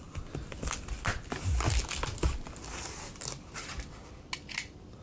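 Box cutter slitting the packing tape on a cardboard Priority Mail box: scratchy cuts and the crinkle of tape and cardboard being handled, with a sharp click about a second in.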